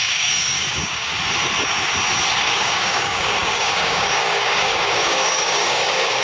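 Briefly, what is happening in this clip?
Twin turboprop engines (Pratt & Whitney Canada PT6A) of a de Havilland Canada DHC-6 Twin Otter running as the plane taxis in after landing.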